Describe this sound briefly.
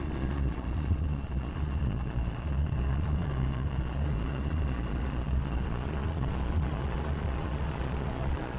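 Road traffic moving close alongside a bicycle: car, pickup and motorcycle engines with tyre noise, as a loud, steady low rumble.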